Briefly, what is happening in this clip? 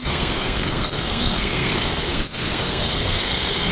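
Forest ambience: a steady high insect drone.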